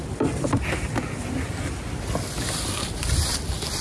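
Handling noise from gloved hands and a beekeeping suit: two sharp knocks within the first second, a small click, then soft rustling a little later.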